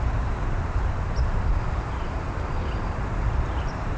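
Outdoor ambience: a steady low rumble and hiss, fading slightly, with a few faint, short bird chirps.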